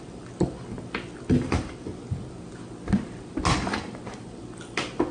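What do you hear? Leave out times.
A giant fork and a large spoon clinking and scraping against a plate as pasta is scooped onto the fork: a handful of separate sharp clicks and knocks.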